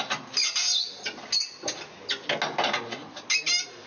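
Irregular scraping, clinks and squeaks of hand tools working against rusty steel hull plate, in quick uneven strokes.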